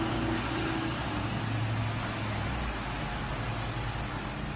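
Steady mechanical rumble and hum with a low drone that fades out a little past halfway.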